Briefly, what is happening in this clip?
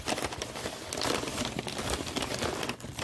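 Crumpled brown kraft packing paper crinkling and rustling as hands dig through it and pull it aside, a dense run of irregular crackles.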